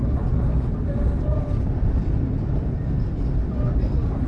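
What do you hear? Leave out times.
Steady low rumble inside a moving passenger train coach: the train's wheels running on the rails.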